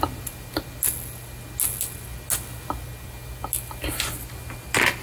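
A few light, sharp clicks, about a second apart, as a thin flat metal tool taps and catches on the metal center tab and ring of an opened potentiometer.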